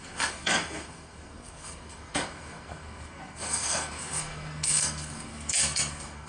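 Steel tube leg being handled and repositioned against a steel base block on a steel welding table: a string of sharp metal clanks and knocks, the loudest about half a second in and near the end, with some scraping in between. A low steady hum comes in a little past halfway.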